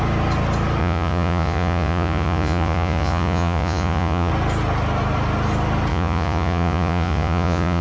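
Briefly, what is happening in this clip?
Can-Am Outlander XMR 650 ATV's V-twin engine running steadily under way.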